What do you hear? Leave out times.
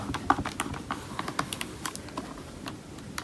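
Soft, irregular small clicks and taps as hands handle rubber-stamping supplies: ink pad, stamp and card.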